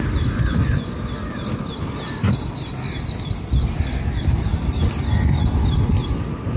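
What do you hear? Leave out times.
Small birds chirping and calling over a steady outdoor hiss.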